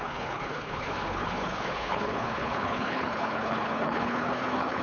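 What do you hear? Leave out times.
International 4700 truck's engine idling steadily at about 750 rpm.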